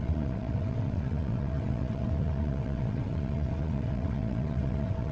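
Steady low rumble of a John Deere combine's engine and threshing machinery heard from inside its cab while harvesting, with a thin, steady whine running over it.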